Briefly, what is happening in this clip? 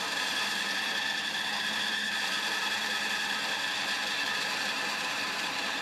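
Bandsaw running and cutting lengthways through a block of timber, resawing it down to thickness: a steady whine with the hiss of the blade in the wood.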